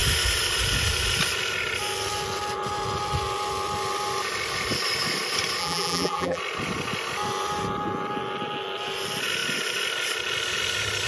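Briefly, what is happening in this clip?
Metal RC excavator's electric motors whining as the boom, arm and bucket move.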